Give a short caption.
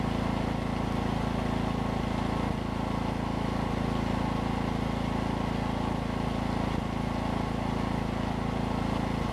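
Briggs & Stratton Vanguard engine of a Coleman Pro 5000 portable generator running steadily at constant speed with nothing plugged in.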